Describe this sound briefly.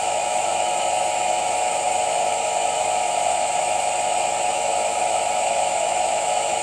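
Induction motor driving a generator, running steadily with an even high whine.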